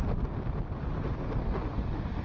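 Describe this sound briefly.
Wind rumbling on the microphone over the road noise of a car driving slowly on wet pavement.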